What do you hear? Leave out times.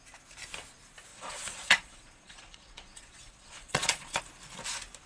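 Small wooden toy parts being handled and fitted together by hand: quiet rubbing and scraping with a few sharp wooden clicks and taps.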